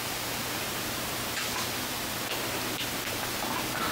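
Near-quiet room hiss with a handful of faint, short clicks in the second half, the small sounds of someone tasting from a squeeze food pouch.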